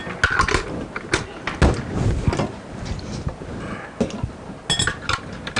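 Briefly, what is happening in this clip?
Metal hand-mixer beaters, bowls and utensils being handled on a kitchen counter: scattered clicks, clinks and knocks.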